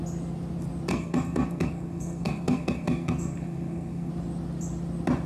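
Clear acrylic stamp block tapping on an ink pad and set down onto cardstock: about a dozen light knocks in quick clusters, the last pair about five seconds in.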